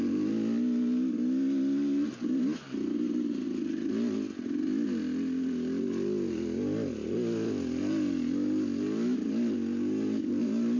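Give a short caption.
Dirt bike engine running under load on a rocky trail, its pitch rising and falling with the throttle throughout.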